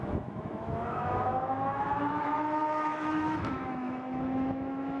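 Lamborghini Huracán's V10 engine accelerating on the track, its pitch climbing for a couple of seconds, dropping slightly at a gear change about three and a half seconds in, then holding, with wind buffeting the microphone.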